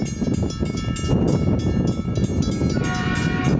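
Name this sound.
train horn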